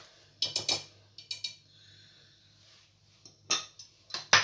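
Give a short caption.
Wire whisk beating a runny egg, sugar, oil and orange juice batter in a glass bowl.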